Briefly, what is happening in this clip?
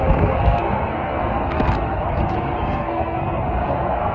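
Steady traffic noise from a busy multi-lane highway: the continuous rush of tyres and engines of passing cars and trucks, with a faint steady whine on top.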